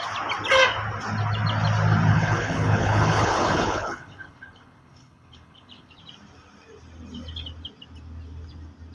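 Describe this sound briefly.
Chickens calling: many short, high chirps scattered throughout, with a few louder calls.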